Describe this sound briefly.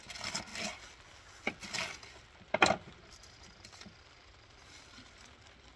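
Cut cabbage being stuffed and pressed down into a jar: rustling and crinkling in uneven bursts, with two sharp knocks.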